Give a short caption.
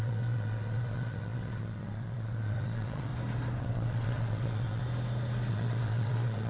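A bulldozer's diesel engine running at a steady speed while pushing sand, a constant low hum with a couple of brief dips in level.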